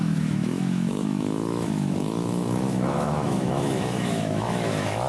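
Trail motorcycle engines running and revving, their pitch rising and falling, with more than one bike heard over each other in the second half.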